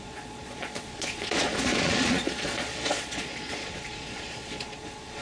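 Clear vinyl project bag and plastic chart packet rustling and crinkling as they are handled and put down, with a few small clicks and knocks. The loudest crinkle comes about one and a half seconds in and lasts about a second.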